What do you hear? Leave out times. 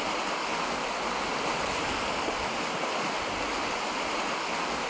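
Swollen River Esk in flood, its water rushing with a steady, even noise.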